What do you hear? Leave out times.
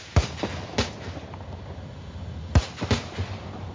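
Black Cat "Don't Tread On Me" fireworks cake firing.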